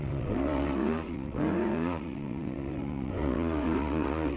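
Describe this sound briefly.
Dirt bike engine revving up and down over and over as the throttle is opened and closed.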